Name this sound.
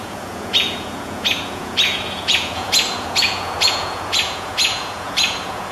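chip call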